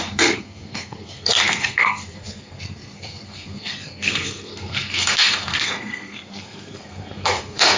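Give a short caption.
Raw eggs being cracked.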